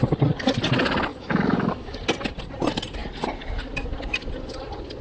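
Honeybees buzzing steadily over an open hive, with the clicks and knocks of a metal hive tool and wooden frames, thickest in the first three seconds. Two short, low groaning sounds in the first two seconds are the loudest part.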